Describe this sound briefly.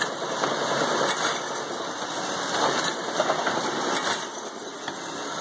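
Eppler tri-spindle paper core cutter running automatically, a steady machine noise with frequent short clacks and clatter as paper tubes are cut into cores.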